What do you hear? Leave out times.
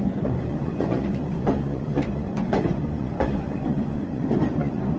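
Doon Express passenger train heard from inside a coach, rolling slowly into the station with a low rumble and irregular clacks and knocks from the wheels over rail joints and points.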